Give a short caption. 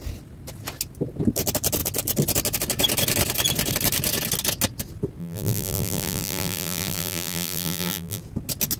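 Olivetti Lettera 22 portable typewriter's mechanism ratcheting.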